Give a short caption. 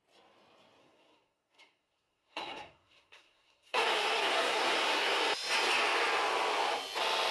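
Angle grinder with a thin cut-off disc cutting through the rusty sheet-metal lip of a car's rear wheel arch.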